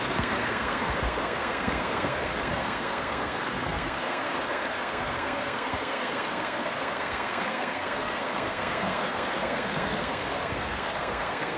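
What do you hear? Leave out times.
A swollen, muddy creek in high flow.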